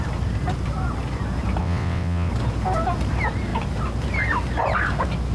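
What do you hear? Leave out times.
A flock of chickens clucking.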